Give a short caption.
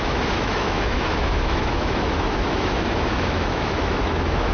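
Strong wind blowing hard: a steady rushing hiss with a low, uneven rumble of gusts underneath.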